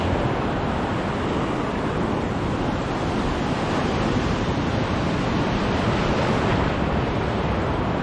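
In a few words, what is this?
ocean surf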